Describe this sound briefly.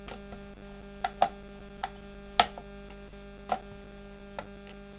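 Wooden rolling pin knocking and rolling on a wooden rolling board as a sheet of dough is rolled out.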